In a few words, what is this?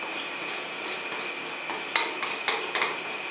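spatula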